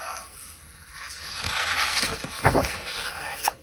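A paperback picture book's page being turned by hand: a faint rustle and slide of paper lasting a couple of seconds, with a couple of soft bumps as the page is handled and laid flat.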